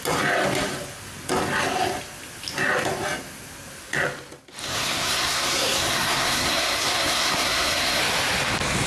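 A metal slotted spoon clatters and scrapes against a plate as freshly fried rice-flour murukulu strands are laid out. About halfway through it changes to the steady hiss of hot oil deep-frying dough freshly pressed into the pan, with one sharp click near the end.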